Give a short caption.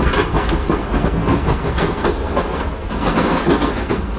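Hankyu 3300-series electric train heard from inside the car as it gathers speed.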